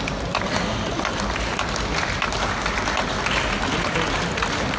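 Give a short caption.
Tennis ball being struck and bouncing on a hard court during a rally.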